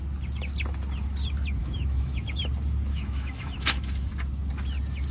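Young hens clucking and cheeping as they peck at greens on the ground: many short, high calls throughout, over a steady low hum, with a few sharp clicks.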